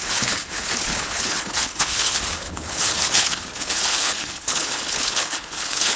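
Packing paper crinkling and rustling in uneven surges as paper-wrapped pieces are handled and lifted out of a cardboard box.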